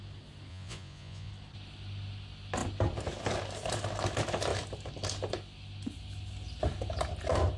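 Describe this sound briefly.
Groceries being put away: cans, cartons and plastic tubs set down on a table and on fridge shelves, a string of separate clunks and knocks.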